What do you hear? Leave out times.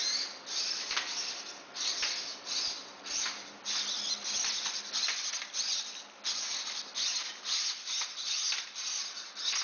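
Bioloid spider robot's servo motors whirring, with its plastic feet and leg brackets scraping and clicking on carpet in an irregular, jerky rhythm as it makes uncoordinated, untrained crawling movements.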